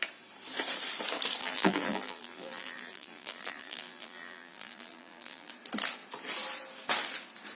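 Clear plastic packaging crinkling in the hands in irregular bursts, with sharp clicks of handling mixed in, heaviest a second or two in and again near the end.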